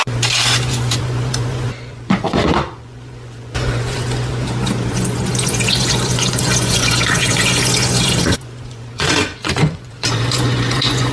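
Water poured from a glass carafe into the reservoir of a drip coffee maker, a long steady pour in the middle, with sharp clunks of the lid and carafe being handled about two seconds in and again near the end, over a steady low hum.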